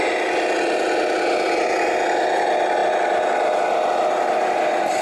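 Steady whirring of small electric motors and gearing, as from radio-controlled model trucks, with a slight change in the higher whine near the end.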